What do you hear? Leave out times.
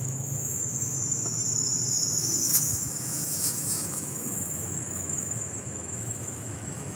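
Insects chirring.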